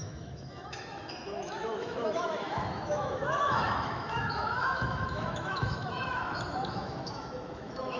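Sounds of a youth basketball game in an echoing gym: a ball dribbling on the hardwood floor, short sneaker squeaks, and indistinct shouting from players and spectators, loudest in the middle.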